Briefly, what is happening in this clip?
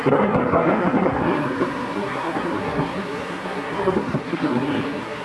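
Heavy rain falling steadily.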